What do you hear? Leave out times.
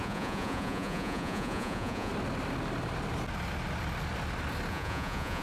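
Several tractor diesel engines running steadily as a Steyr, a John Deere, a Zetor 7011 and a vintage blue Zetor drive past one after another.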